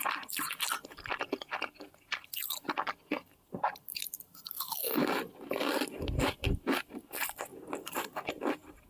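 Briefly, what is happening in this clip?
Close-miked chewing of flaky egg-tart pastry: many small, irregular crisp crunches, louder in a few clusters.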